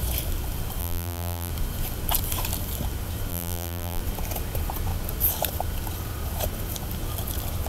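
Wet floppy slime being pulled and stretched out of its tub by hand, giving small sticky clicks now and then. The slime is overly wet and clings to the container.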